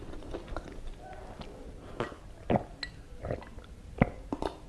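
A person drinking water from a glass in several swallows and gulps, heard as a string of short, irregular clicks and soft mouth knocks, closer together in the second half.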